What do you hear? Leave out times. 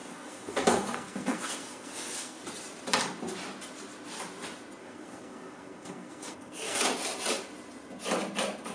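Hand work on wood.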